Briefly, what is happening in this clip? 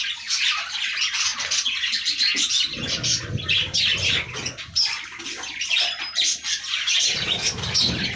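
Many budgerigars chattering at once: a dense, unbroken mass of short high chirps.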